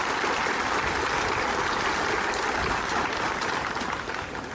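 A crowd applauding: dense, steady clapping that dies down near the end.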